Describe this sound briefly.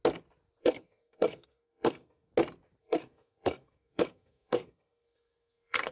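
Hammer striking a nail through a leather belt into a wooden board.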